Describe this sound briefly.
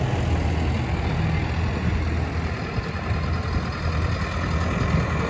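Farm tractors, a Fendt 724 among them, driving past one after another while pulling planting implements, their diesel engines running steadily.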